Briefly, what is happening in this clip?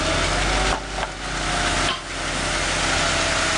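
Ready-mix concrete truck running while wet concrete pours down its metal chute into a form.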